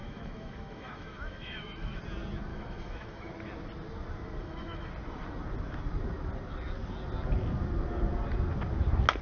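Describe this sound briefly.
Softball bat striking a pitched ball: one sharp crack late on, with distant players' voices around it.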